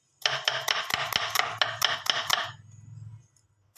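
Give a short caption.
Kitchen knife slicing a red onion on a wooden chopping board.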